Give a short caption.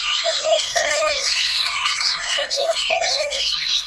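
Dense chorus of songbirds chirping and whistling, with a dove cooing over and over in low paired notes underneath.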